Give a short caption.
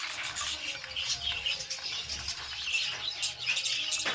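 A flock of budgerigars chattering: a dense, continuous stream of overlapping high chirps and warbles from many birds at once.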